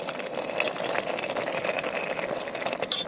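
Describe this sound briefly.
Pot-roast liquid boiling in a lightweight backpacking pot over a Jetboil gas stove: a steady bubbling hiss.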